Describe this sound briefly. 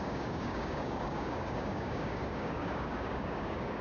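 Norfolk Southern mixed freight train passing close by, its cars' wheels rolling and clattering over the rail.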